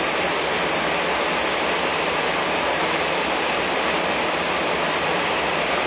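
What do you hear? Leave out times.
Steady, even rushing noise with no clear pitch.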